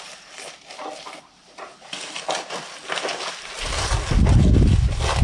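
Gloved hands pressing and rubbing mortar into the joints of a stone wall: soft scraping and patting. From about three and a half seconds in, a loud, uneven low rumble comes in and covers it.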